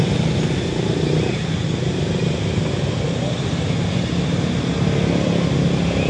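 An engine running steadily nearby: a continuous low hum that holds the same pitch and level throughout.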